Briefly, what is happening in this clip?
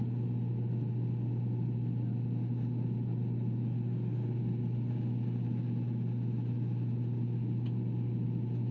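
Turboprop airliner's engines and propellers running at climb power just after takeoff, heard inside the passenger cabin: a steady low hum on one strong pitch with fainter overtones, unchanging throughout.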